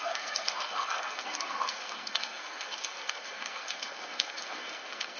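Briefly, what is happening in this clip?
Hot cooking oil for frying sel roti, crackling faintly: scattered sharp pops over a soft hiss.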